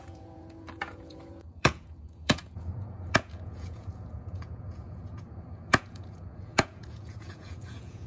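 A cleaver chops raw chicken on a thick round wooden chopping block: five heavy, sharp strikes at uneven intervals. The first strike comes about one and a half seconds in, and three land close together before a pause.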